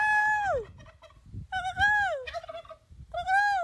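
Domestic turkey tom gobbling: three loud calls, each held and then falling off in pitch, about a second and a half apart.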